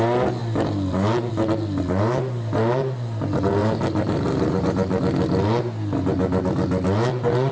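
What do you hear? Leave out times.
Drag-race car engines revved hard over and over in rising and falling sweeps.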